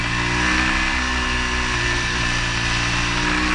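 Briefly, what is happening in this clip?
Ducati Hypermotard 821 SP's 821 cc L-twin running at speed through a Termignoni full-race exhaust.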